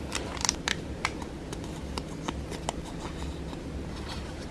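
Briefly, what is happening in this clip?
Fingers handling a crinkly clear cellophane bag and a tiny paper wrapper.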